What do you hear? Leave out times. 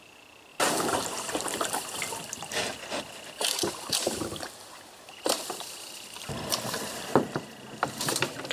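Kayak paddle strokes dipping and splashing in shallow river water, with trickling and sloshing.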